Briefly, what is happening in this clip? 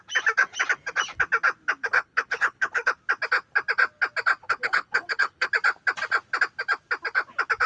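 Chukar partridge calling: a fast, continuous string of short, rapidly repeated notes.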